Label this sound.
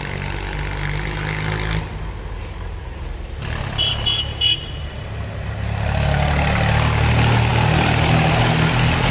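tractor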